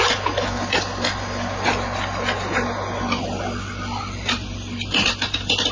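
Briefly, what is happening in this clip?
Two metal spatulas chopping and scraping rolled-ice-cream base on a stainless-steel cold plate: quick, irregular clicks and taps of metal on metal, with scraping strokes between them as the mixture is worked and spread while it freezes.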